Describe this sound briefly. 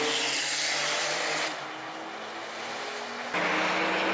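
Porsche 911 flat-six engines accelerating hard on a race track, the first from a 997 GT3 RS 4.0. There are three long pulls, each climbing steadily in pitch, with short quieter breaks between them.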